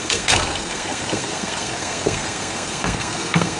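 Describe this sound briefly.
A glass-paned wooden door pulled shut.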